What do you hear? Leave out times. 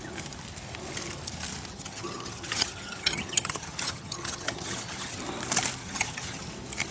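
Dry leaves and twigs crackling and rustling, with irregular sharp snaps scattered throughout.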